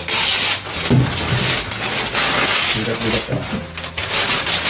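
Gift wrapping paper being torn and crumpled off a cardboard box in several rustling bursts, with a single knock of the box about a second in.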